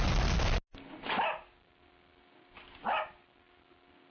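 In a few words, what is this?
dog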